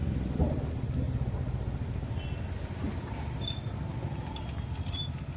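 A steady low rumble throughout, with a few light metallic ticks and pings in the second half as a ring spanner works the bolts of the insulator's aluminium conductor clamp.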